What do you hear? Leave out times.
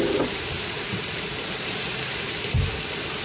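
Pork belly and mushrooms sizzling steadily on a tabletop electric griddle, with a few short knocks scattered through.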